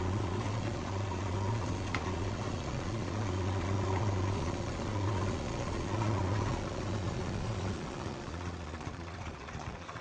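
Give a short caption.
Swaraj 744 XT tractor's diesel engine pulling a trolley fully loaded with soil.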